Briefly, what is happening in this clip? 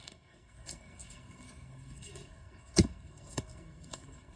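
A few sharp knocks over a quiet background.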